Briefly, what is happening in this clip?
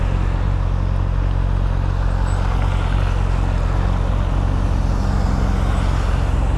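Motorcycle engine idling steadily at an even pitch, with no revving.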